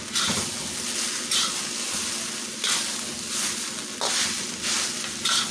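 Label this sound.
wok stir-frying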